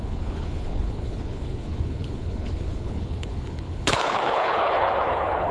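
Wind rumbling on the microphone, then a single Glock 19 9 mm pistol shot about three and a half seconds in, its report trailing off over nearly two seconds.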